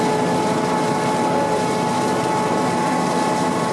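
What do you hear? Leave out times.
Ploeger AR-4BX self-propelled potato harvester at work, its engine running with a steady whine over a continuous rattle of the lifting and sieving machinery. The sound shifts in pitch and loudness a few times.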